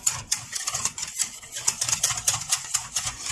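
Wire whisk beating a thin milk, egg and cornstarch pastry-cream mixture in a metal saucepan: rapid, irregular clicking and scraping of the wires against the pot, which stops just before the end.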